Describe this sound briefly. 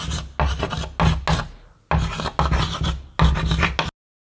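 Chalk writing on a blackboard.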